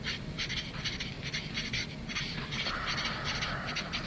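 Sharpie felt-tip marker writing on paper: an uneven run of short strokes, several a second, as letters are drawn.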